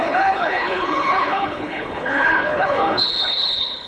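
Many people talking at once in a gymnasium, with voices overlapping and echoing in the hall. About three seconds in, the voices drop away and a steady high-pitched tone sounds for under a second.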